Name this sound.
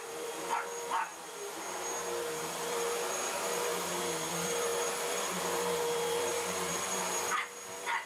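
vacuum cleaner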